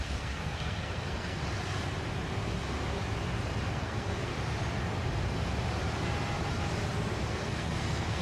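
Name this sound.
construction machine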